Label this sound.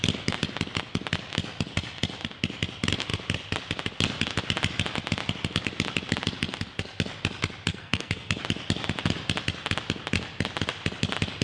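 firework cake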